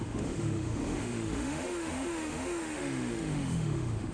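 Bajaj Pulsar RS 200 BS6's single-cylinder engine heard through its underbelly exhaust while the bike stands. It is revved up from idle about a second in, blipped a few times, and falls back to idle near the end.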